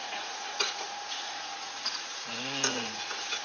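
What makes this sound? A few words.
tongs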